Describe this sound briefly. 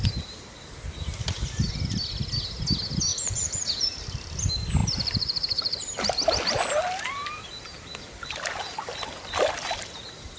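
Spinning fishing reel being wound in spells as line is reeled in, with handling knocks and scrapes from the rod. Songbirds sing repeated trills throughout.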